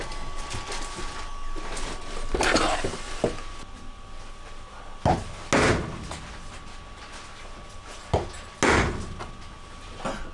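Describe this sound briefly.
Mallet striking a steel hand punch through belt leather on a cutting mat.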